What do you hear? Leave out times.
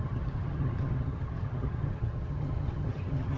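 Steady low wind noise buffeting an action camera's microphone while cycling.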